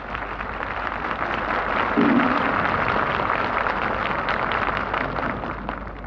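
Crowd applauding: the clapping swells over the first couple of seconds, holds, then dies away near the end.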